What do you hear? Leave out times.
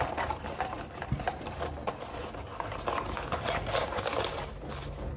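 Folded printer paper crackling and rustling as hands work a pleated herringbone origami form and crease the folds.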